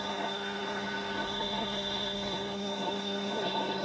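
Steady electrical hum made of several fixed tones, unchanging throughout, over a faint hall background.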